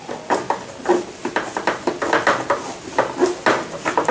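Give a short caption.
Small nuts or screws and a tool being worked into the back of a Singer Promise 1408 sewing machine's plastic housing: irregular small clicks, taps and light metallic rattles.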